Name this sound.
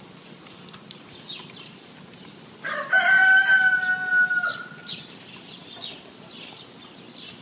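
rooster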